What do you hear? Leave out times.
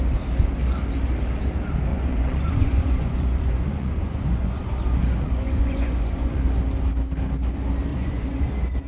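Outdoor ambience: small birds chirping again and again over a steady low rumble.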